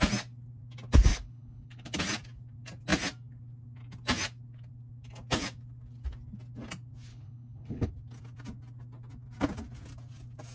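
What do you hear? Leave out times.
Cordless drill backing out the sheet-metal screws of a dehumidifier's cabinet panels.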